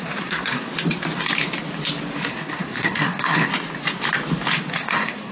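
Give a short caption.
Irregular clicks and crinkles of hands handling a plastic bait package, several close together at times.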